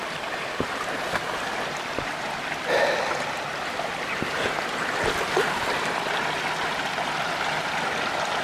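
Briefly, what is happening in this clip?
A mountain stream running steadily.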